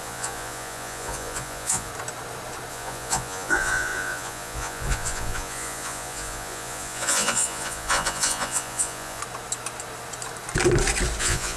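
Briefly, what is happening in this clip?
Small metallic clicks and taps of hand tools and a capacitor's leads being worked into a tube radio chassis.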